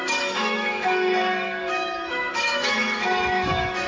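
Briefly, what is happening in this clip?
A ring of six church bells, tenor 13 cwt in F#, rung full circle, one bell after another in a steady, even rhythm, heard from outside the tower. The front three are John Rudhall bells of 1810 and the back three Mears and Stainbank bells of 1961.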